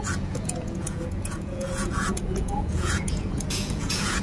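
A potato being peeled on a boti, the fixed upright Bengali kitchen blade, in a series of short scraping strokes.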